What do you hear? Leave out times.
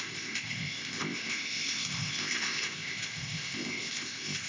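Automatic flat-die thread rolling machine running.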